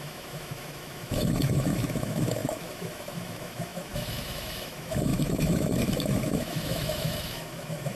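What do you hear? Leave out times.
Scuba diver breathing through a regulator underwater.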